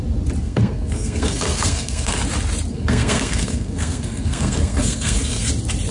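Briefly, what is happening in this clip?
Kitchen handling sounds during pastry or filling preparation.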